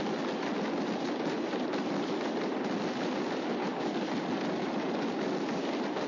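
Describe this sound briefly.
Aerial fireworks display going off in a dense, unbroken barrage of bursting shells and crackle, with no pause.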